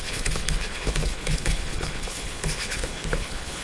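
A stylus writing by hand on a tablet: a quick run of short scratching strokes and light taps as a word is written out.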